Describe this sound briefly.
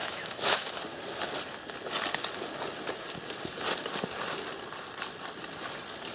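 Dry leaves, twigs and grass stems rustling and crackling in irregular bursts as someone pushes through forest undergrowth.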